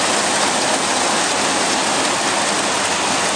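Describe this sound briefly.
NS 929 4x4 combine harvester running close by as it cuts standing crop: a steady, loud mechanical noise of engine, reel and cutter bar.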